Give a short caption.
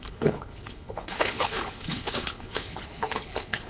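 Mouth sounds of a man holding a sip of whisky.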